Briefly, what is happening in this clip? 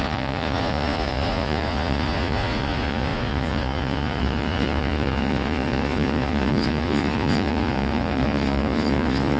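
Full-size diesel locomotive hauling a train of coaches past at close range, its engine running with a deep, steady note.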